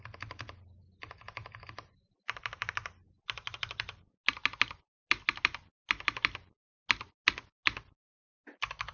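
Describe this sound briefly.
Typing on a Matrix 8XV 2.0 Add tenkeyless mechanical keyboard: lubed Cherry MX Black linear switches with 63.5 g slow-curve springs and switch films, in a top-mounted aluminium plate with no dampening, under Hammerworks CRP keycaps.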